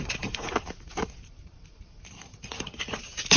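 Paper hang tags and a carry-on suitcase being handled by hand: a run of light rustles, taps and clicks, with one sharper knock a little before the end.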